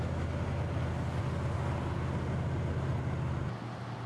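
Low steady drone of a car's engine and road noise heard inside the cabin of a moving car. The drone drops off suddenly near the end, leaving a quieter rumble of driving.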